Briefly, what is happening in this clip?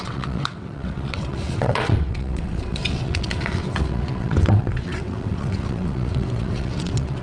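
Close-up unboxing handling sounds: cardboard and paper packaging rustling and scraping, with scattered light taps and clicks as the phone, the paper insert and the charging cable are picked up and set down. A steady low hum sits underneath.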